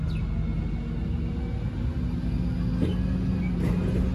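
Steady low mechanical hum, such as a motor running, with a few faint short chirps and clicks over it.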